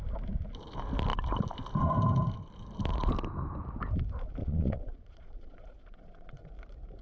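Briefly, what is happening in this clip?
Water gurgling and sloshing around an underwater camera, with scattered clicks and knocks as a fish is handled onto a metal stringer.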